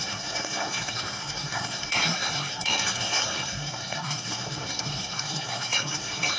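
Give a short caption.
Wooden spoon stirring a simmering chicken stew in a nonstick pan, the stew bubbling and scraping softly.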